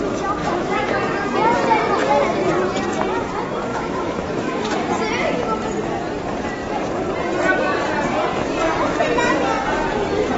L'Hocaille, Ottignies-Louvain-la-Neuve, Belgique - Following children
Following children, crossing the city during the lunch time.
Ottignies-Louvain-la-Neuve, Belgium, 18 March 2016, ~13:00